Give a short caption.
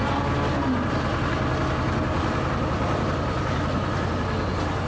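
Cattle mooing.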